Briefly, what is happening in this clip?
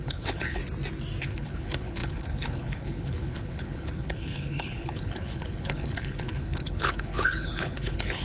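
A golden snub-nosed monkey chewing and biting pieces of yellow fruit.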